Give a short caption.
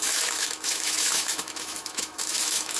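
Plastic packaging crinkling and rustling as it is handled.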